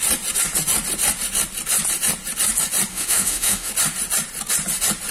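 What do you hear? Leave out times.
A carrot being grated by hand on a stainless-steel grater.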